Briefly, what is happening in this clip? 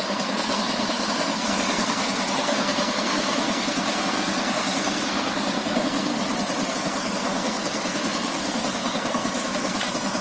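Single-cylinder diesel engine of a two-wheel power tiller running steadily with a fast chugging beat, hitched to a fully loaded paddy trolley stuck in mud.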